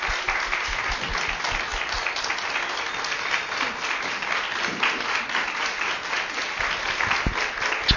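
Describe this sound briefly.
An audience applauding steadily for a long time.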